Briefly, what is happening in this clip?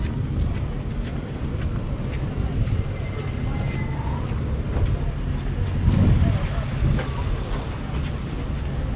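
Outdoor promenade ambience: a steady low rumble of wind on the microphone and road traffic.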